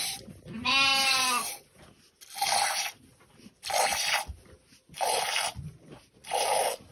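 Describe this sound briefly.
A goat being milked by hand.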